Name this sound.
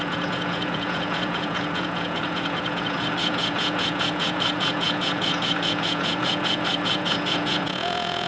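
metal lathe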